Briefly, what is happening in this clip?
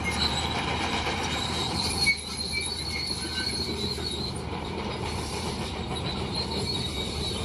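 Crawler bulldozer running, its diesel engine a steady low drone while its steel tracks squeal high-pitched and clank as it moves and pushes fill.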